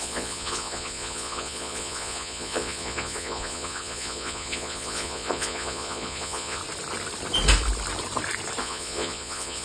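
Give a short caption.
Beef rendang sauce with potatoes simmering in a wok, bubbling steadily with many small pops.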